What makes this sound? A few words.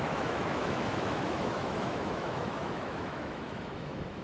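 ocean waves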